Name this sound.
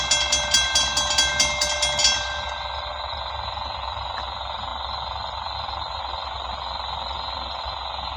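crossing bell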